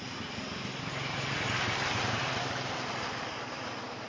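A small motorbike passing close by and riding away, heard faintly: its engine swells to a peak about halfway through, then fades.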